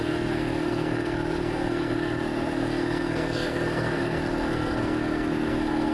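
An engine or motor running steadily with an even hum and a fast low pulse.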